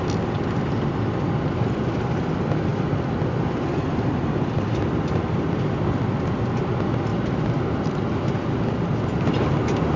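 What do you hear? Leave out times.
The jet engines of an Airbus A330-200 at takeoff thrust, heard from inside the passenger cabin: a steady, loud, deep rumble with rushing air as the airliner climbs away after takeoff.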